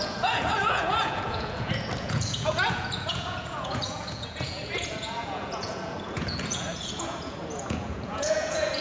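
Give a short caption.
People calling out during an indoor basketball game, with a basketball bouncing on the wooden court, in a large, echoing sports hall.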